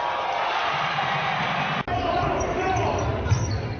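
Live sound from a basketball game in a gym: a basketball bouncing on the hardwood and players moving, over steady crowd chatter that echoes in the hall. About halfway through the sound drops out for an instant where the footage cuts to another game.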